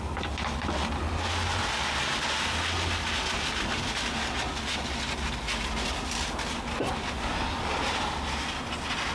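Paper soaked with vegetable oil being scrunched into a ball by hand, a dense run of crinkling and crackling, with one sharp tap about six and a half seconds in.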